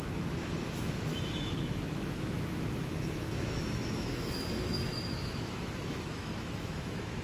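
Steady low rumble of a passenger train moving slowly some way down the line.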